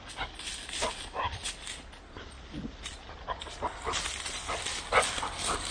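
Pachón Navarro hunting dog working through dry grass, breathing in quick short puffs as it tracks a running wounded quail's scent, with the rustle of dry stalks, heavier about two thirds of the way in.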